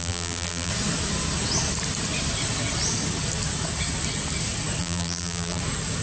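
Outdoor ambience among trees: a steady low rumble and hiss with a constant thin high whine, and short rising chirps repeating every second or two, with a few faint clicks.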